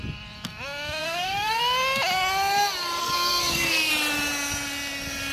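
Traxxas Revo 3.3 nitro monster truck's small two-stroke nitro engine revving hard, its whine climbing in pitch for about two seconds. About three seconds in the pitch drops abruptly, then holds and sinks slowly as the truck runs close past.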